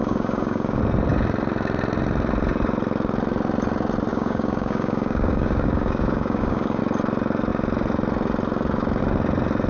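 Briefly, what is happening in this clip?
Small air-cooled petrol engine of a walk-behind motor hoe running steadily while its rotating tines cut through the soil between crop rows.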